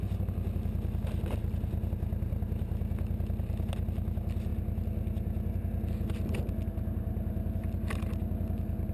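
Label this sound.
ATV engine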